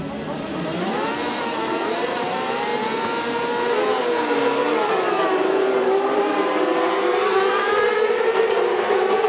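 Several racing sport-bike engines revving together on the starting grid, many overlapping pitches rising and falling independently. In the last few seconds the revs settle into a steadier, held note.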